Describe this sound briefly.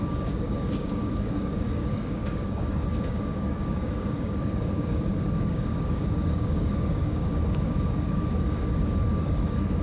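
SEPTA electric commuter train running at speed, heard from the cab: a steady low rumble of wheels on rail with a thin, steady whine throughout.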